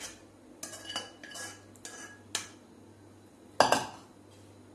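A metal spoon scraping and clinking against a pan and glass bowl as custard is spooned out: a run of short ringing clinks, then a louder clatter about four seconds in.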